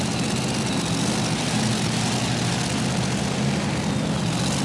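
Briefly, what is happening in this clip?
Supercharged engine of a 2006 Dodge Dakota pulling truck running under full load as it drags the pulling sled down the dirt track, a steady drone that holds an even pitch.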